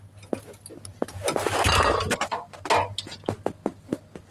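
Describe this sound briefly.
Lineman's pliers and a bundle of electrical wires being worked: scattered sharp clicks and snips.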